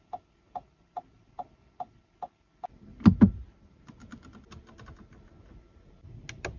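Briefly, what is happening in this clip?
Clicks and ticks from a Cadillac CT5's cabin controls.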